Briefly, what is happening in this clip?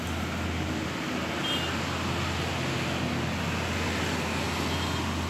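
Street traffic going past.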